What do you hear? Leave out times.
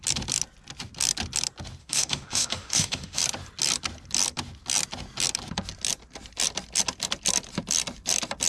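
Screws being driven in by hand with a ratcheting screwdriver to fix the rear of a bilge pump's mounting. The ratchet gives fast, uneven clicks throughout.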